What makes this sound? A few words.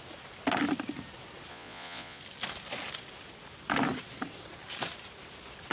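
rustling leaves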